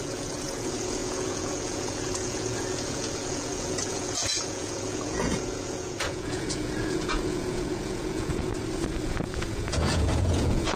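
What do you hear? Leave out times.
Lamb stew simmering in a cast-iron casserole pot, a steady hiss under everything.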